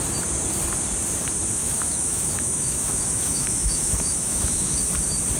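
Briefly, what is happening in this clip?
Insects calling in a steady, continuous high-pitched hiss, with a faint short pip repeating underneath.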